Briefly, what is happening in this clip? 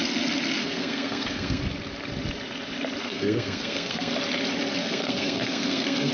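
Snapper fillets sizzling steadily in butter sauce in a pan on an induction cooker, with metal tongs scraping and tapping in the pan as the fillets are lifted out.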